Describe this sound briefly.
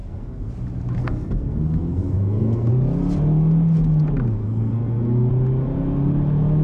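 Ford Focus 2.0-litre direct-injection four-cylinder heard from inside the cabin, rising in pitch as the car accelerates.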